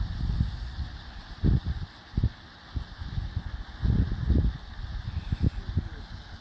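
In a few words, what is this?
wind noise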